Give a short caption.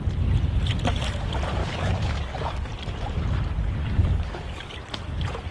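Gusty wind noise on the microphone over water splashing and lapping against a Bergans Ally folding canoe's hull, with paddle strokes, as the canoe is paddled into a headwind through choppy waves.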